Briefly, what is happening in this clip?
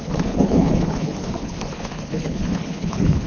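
Gentle rain falling steadily, with thunder rolling in the distance.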